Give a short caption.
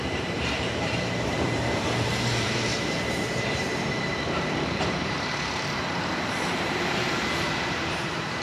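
Athens tram running over track points: wheels squealing in a few wavering tones, with sharp clicks and knocks as the wheels cross the switches.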